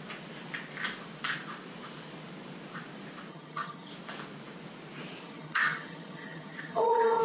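Scattered light clicks and rattles of a plastic surprise egg being handled and twisted open, with one sharper click about five and a half seconds in. Near the end a child starts singing a held note.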